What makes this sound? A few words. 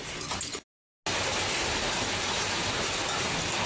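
tools, rain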